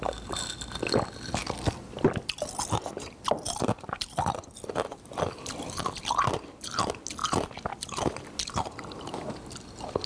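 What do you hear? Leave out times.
Close-miked eating and drinking sounds: irregular chewing, smacking and swallowing, with sips from a glass of cola.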